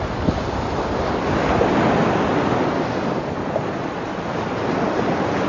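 Open-sea waves rushing and splashing against the hull of a sailing catamaran under way, with wind blowing across the microphone. The wash swells twice, about one and a half seconds in and again near the end.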